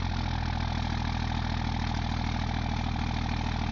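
24-valve Cummins turbo-diesel pickup engine idling steadily just after start-up, heard up close at its large 5-inch exhaust tip, with an even low pulsing beat.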